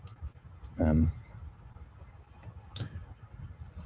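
A pause in speech: one short murmured vocal sound about a second in, and a few faint clicks scattered through the pause, the loudest about three seconds in.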